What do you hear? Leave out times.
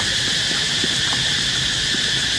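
Steady, high-pitched insect chorus droning without a break.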